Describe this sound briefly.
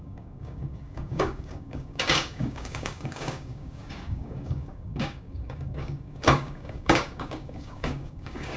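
Irregular clicks, taps and light knocks of a metal Upper Deck The Cup card tin being handled and opened, the lid coming off and the boxed cards taken out, with a sharper knock now and then.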